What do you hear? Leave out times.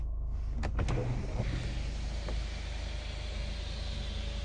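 Power sunroof motor of a 2015 Hyundai Santa Fe running in two long stretches with a short pause between.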